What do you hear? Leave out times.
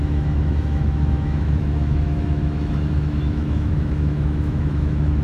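A steady low hum of constant pitch and level, like a running machine or appliance.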